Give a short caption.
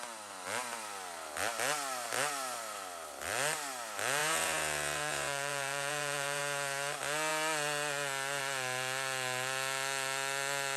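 McCulloch Mac 125 SP two-stroke chainsaw revved in repeated quick throttle blips, rising and falling in pitch.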